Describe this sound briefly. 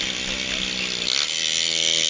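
Motorcycle engine running under way, its pitch rising and falling as it revs, with several brief drops in sound where the rider shifts gears. Wind rushes across the microphone.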